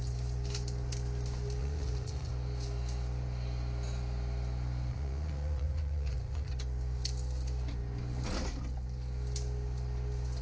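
Mini excavator's engine running steadily under load, heard from inside the cab, with scattered sharp cracks as the bucket works through brush. A brief louder rushing noise comes about eight seconds in.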